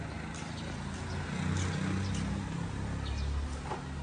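A low, steady motor hum that grows a little louder near the end, with a few faint clicks.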